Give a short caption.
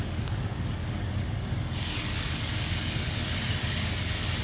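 Tractor engine running steadily while hydraulic cylinders fold the steel side frame of a bale trailer.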